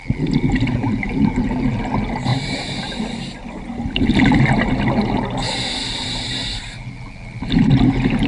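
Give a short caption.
Scuba diver breathing through a regulator underwater: a hissing inhale.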